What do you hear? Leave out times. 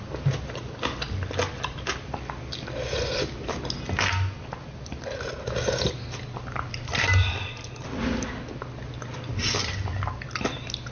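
Close-miked chewing and mouth sounds of a person eating spicy noodle soup, with many small irregular clicks and a few longer wet patches.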